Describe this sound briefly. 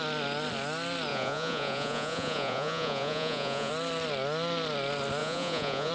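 Husqvarna 542RBs 42cc two-stroke backpack brush cutter running at high throttle, spinning square nylon line through tall cogon grass.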